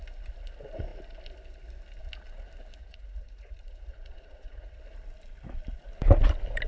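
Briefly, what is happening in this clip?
Muffled underwater sound picked up by a camera in a waterproof housing: a steady low rumble with a faint hum and scattered clicks.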